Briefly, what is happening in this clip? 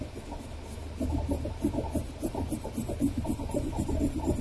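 Graphite pencil scratching across sketchbook paper in quick back-and-forth hatching strokes, shading a drawing darker.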